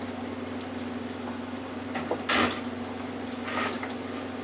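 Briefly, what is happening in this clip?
Jumbo shrimp frying in a countertop electric deep fryer, the oil bubbling steadily, while metal tongs clink against the fryer and a wire rack in short, scattered knocks.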